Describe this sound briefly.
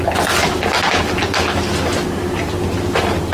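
Irregular crinkles and clicks as a bag of small dog treats is handled and treats are handed out, with dogs crunching them. A dishwasher hums steadily underneath.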